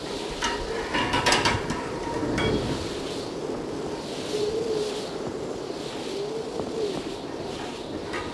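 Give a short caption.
A quiet room with short handling noises from a clinic scale's sliding height rod.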